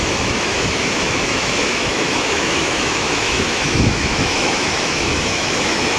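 Muddy floodwater rushing and churning down a rocky stream bed, a steady rushing noise. Low wind rumble on the microphone comes and goes, strongest about three and a half seconds in.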